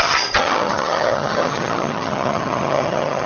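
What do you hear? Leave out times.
Street skateboarding: wheels rolling on concrete, sharp tail pops and landing cracks, and the board grinding along a ledge, in several short takes.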